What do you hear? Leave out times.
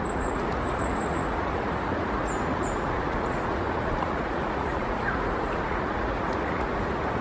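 Steady rushing outdoor noise, even and unbroken.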